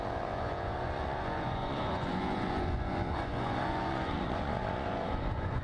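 Motorcycle engine running with an aftermarket USA Racing exhaust while under way. Its note rises and drops several times as it is revved and shifted, over a low wind rumble.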